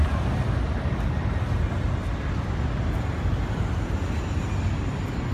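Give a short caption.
City street traffic.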